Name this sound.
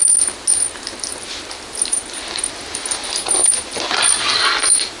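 cat toy bell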